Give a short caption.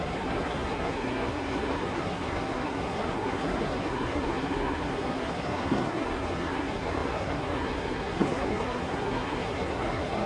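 Mercedes-Benz Unimog U1600's OM366 diesel engine running while it drives the hydraulics that raise the tipping rear body.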